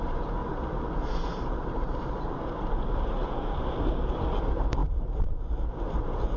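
Car driving at speed heard from inside the cabin: a steady low rumble of engine and tyres on the road surface, with a short click about four and a half seconds in.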